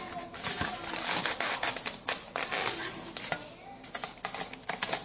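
Styrofoam glider wing being pushed into the slot of the foam fuselage by hand: rapid, irregular scratching and clicking of foam rubbing on foam, close up. It thins out for a moment about two-thirds of the way through, then starts again.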